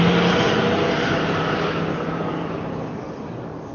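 Noise of a passing vehicle fading steadily away, with a low steady hum that stops about half a second in.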